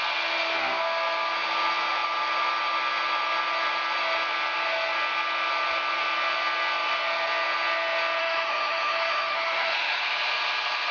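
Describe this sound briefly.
Ridgid R2901 router switched on.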